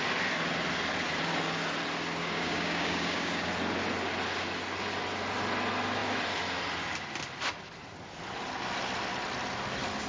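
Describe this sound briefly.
A vintage car driving along a road.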